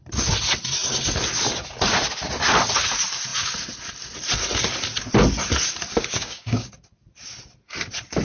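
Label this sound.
handling noise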